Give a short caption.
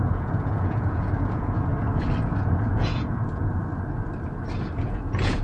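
Inside the cab of a 2016 Ram Promaster City camper van driving on a paved road: a steady low rumble of engine and tyres, with a few short rattles or creaks.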